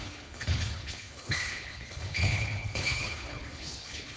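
Badminton rally: rackets striking the shuttlecock a little under once a second, with players' shoes squeaking and feet thudding on the court floor.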